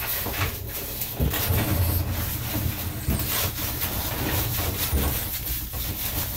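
Hands scrubbing shampoo lather into a small dog's wet fur: irregular soft rubbing and squishing, with a few short knocks, the loudest near the end.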